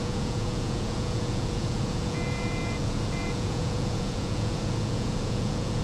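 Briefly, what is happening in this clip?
Machine room of the E 94 electric locomotive under way: a steady rushing machinery noise with a constant mid-pitched hum.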